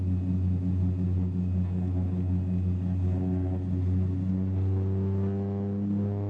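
A propeller plane's engines running at take-off power with a steady, loud drone; the pitch rises slightly about two thirds of the way through.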